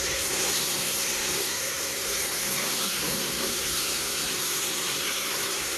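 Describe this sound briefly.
Pressure washer spraying a jet of water onto a car's bodywork: a steady loud hiss with a low steady hum underneath.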